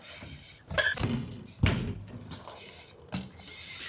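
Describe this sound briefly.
BMX bike riding across skatepark ramps, its tyres rolling with a steady hiss.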